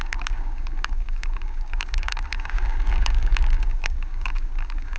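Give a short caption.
Gusty storm wind buffeting the microphone as a deep rumble that swells and eases, with scattered sharp ticks.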